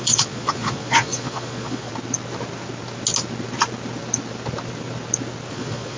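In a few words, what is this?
computer mouse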